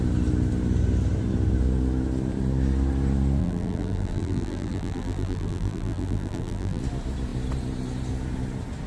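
Street traffic with a motorbike engine running, its low hum louder in the first half and fading about halfway through.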